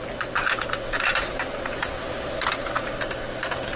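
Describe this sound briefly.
Irregular light clicks and taps from a screwdriver driving a small screw into a die-cast model car kit and from the model being handled, over a faint steady hum.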